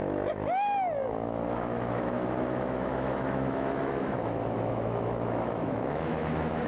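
Motorcycle engine running under way on a wet road: a brief dip about half a second in, as at a gear change, then the engine note climbing steadily as the bike accelerates. A short rising-and-falling tone sounds at the dip.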